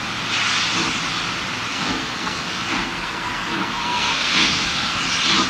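Baldwin 2-6-2 steam locomotive working steam, with a steady rumble of exhaust chuffs and louder bursts of steam hiss about half a second in and twice more in the second half.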